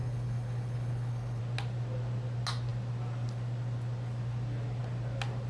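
Small magnetic poetry word tiles clicking against a metal surface as they are set down by hand: two short clicks about one and a half and two and a half seconds in, the second the loudest, and a third near the end, over a steady low hum.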